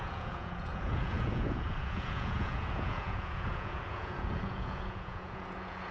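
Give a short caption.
Heavy diesel machine, likely a log skidder, running loudly with clanking and knocking.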